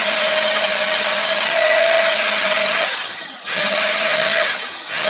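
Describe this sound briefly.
Band saw running and cutting through a micarta handle slab, a steady motor hum with the hiss of the blade in the cut. It stops and starts several times, each time trailing off with a falling whine.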